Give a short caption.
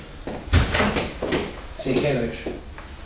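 A door being opened and closed.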